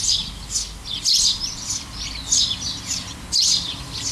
Neufchâteau, Belgique - Sparrows
A small village on the morning. Scoundrels sparrows singing and quietly, people waking up in the neighborhood.
Neufchâteau, Belgium, 9 June 2018, 08:05